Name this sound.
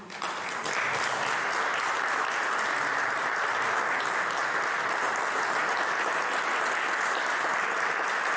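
audience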